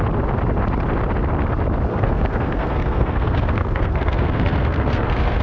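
Steady wind rushing over the microphone of a helmet or handlebar camera on a moving Yamaha scooter, with the scooter's engine and road noise beneath it.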